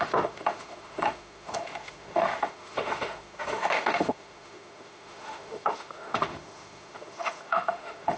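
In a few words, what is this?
chopsticks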